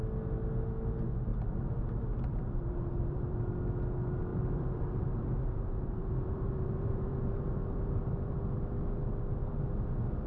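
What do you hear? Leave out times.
Seat Leon Cupra R's turbocharged four-cylinder engine pulling hard through the gears, heard from inside the cabin.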